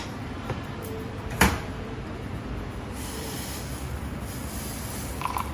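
A sharp knock about one and a half seconds in, then, near the end, milk poured from a steel saucepan into a glass tumbler: a splashing stream with a steady filling tone.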